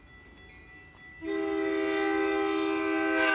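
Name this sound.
train horn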